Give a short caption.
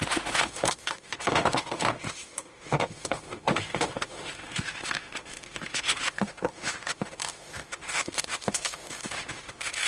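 Unpacking by hand: plastic-bagged parts and foam inserts rustling and crinkling as they are lifted out of a shipping box, with scattered light knocks and clunks as components are set down.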